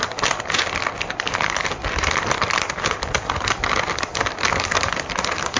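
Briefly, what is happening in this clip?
Shiny metallised plastic candy pouch crinkling as it is held and turned over, with many small irregular crackles throughout.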